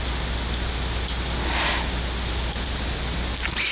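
A few faint, scattered clicks of a computer mouse over a low steady room hiss.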